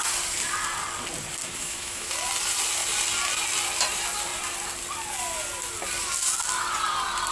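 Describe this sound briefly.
Chicken-heart skewers sizzling over glowing charcoal on a wire grill rack, a steady crackling hiss. A few sharp clicks come as the skewers are turned on the metal grate.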